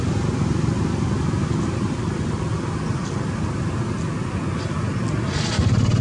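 A motor engine running steadily, with a low rumble that gets suddenly louder near the end.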